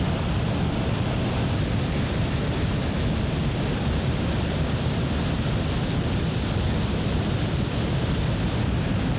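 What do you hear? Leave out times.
Water spilling over a low dam and running through the rapids below it: a loud, steady rush.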